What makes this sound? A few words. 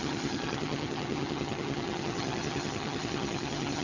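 sawmill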